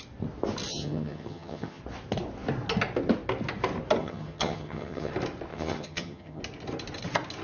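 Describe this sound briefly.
Irregular metal clicks, clinks and scrapes of a socket and ratchet working the 17 mm oil drain plug under a 125cc mini jeep's engine, loosening it to drain the oil.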